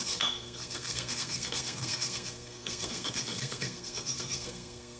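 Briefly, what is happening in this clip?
Wire toothbrush scrubbing back and forth on the metal solder connection for the slip ring leads of a Ford 3G alternator, scouring off corrosion and oxidation before soldering. It comes in runs of steady scratching with short breaks and a longer pause.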